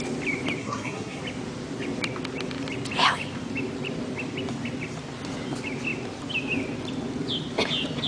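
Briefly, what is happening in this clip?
Small birds chirping in quick, repeated short notes throughout.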